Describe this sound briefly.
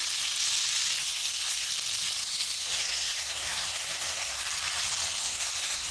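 Masala-coated fish frying in hot oil: a steady, even sizzle.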